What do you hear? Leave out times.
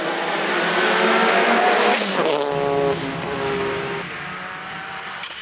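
Race car engines at full throttle on a hillclimb, several cars one after another. The revs climb and drop again and again with the gear changes, louder as each car passes.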